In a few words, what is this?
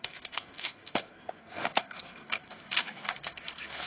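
card packaging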